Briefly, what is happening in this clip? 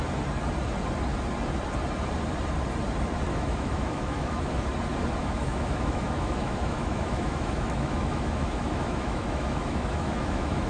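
Steady cabin noise of a Mercedes-Benz Travego coach cruising on a highway: a low drone of engine and road noise from the driver's position.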